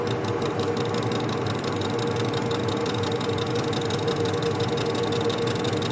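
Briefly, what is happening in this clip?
NH22 centre lathe running with its chuck spinning: a steady gear-driven machine hum with a strong fixed mid tone.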